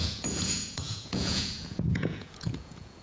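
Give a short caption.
Hammer striking a steel punch set in a fishing hook's eye on a soft timber block.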